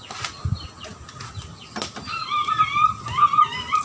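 A bird calls with a wavering, warbling note through the last two seconds, the loudest sound here. Before it come a few sharp metallic clicks from metal tongs against a tin-can oven.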